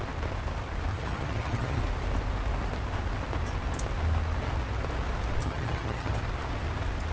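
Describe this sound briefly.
Steady rain falling, with single drops ticking here and there over a low, even rumble.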